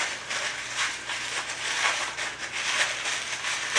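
Plastic packaging crinkling and rustling in irregular bursts as it is worked open by hand, with a sharp click near the end.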